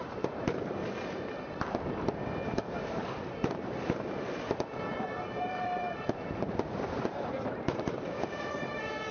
Berlin: Vermessungspunkt Friedelstraße / Maybachufer - Klangvermessung Kreuzkölln ::: 01.01.2013 ::: 00:44